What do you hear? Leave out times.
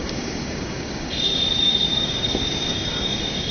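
Wind rumbling on the microphone over the splash and drip of men wading through river water with wet cast nets.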